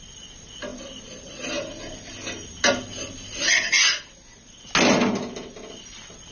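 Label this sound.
spatula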